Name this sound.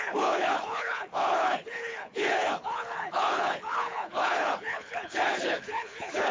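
crowd chant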